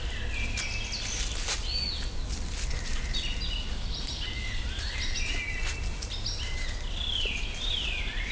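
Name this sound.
bird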